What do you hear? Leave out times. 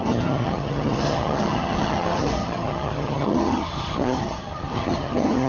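Yamaha YZ125 two-stroke single-cylinder dirt bike engine running hard, its pitch rising and falling again and again with the throttle while racing through the woods, with a few sharp clacks over it.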